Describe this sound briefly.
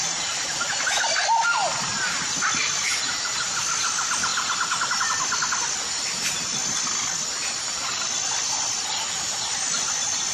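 Birds chirping and trilling over a steady, pulsing chorus of insects.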